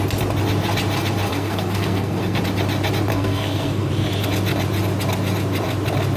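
Felt-tip marker scratching on paper in many small, quick strokes as it colours in a small area; faint, over a steady low hum.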